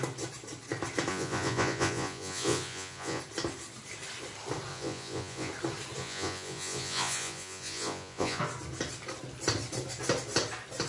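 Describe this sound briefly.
A spatula stirring thick bagoong paste in a metal pot, with many irregular scrapes and knocks against the pot, over a low steady hum.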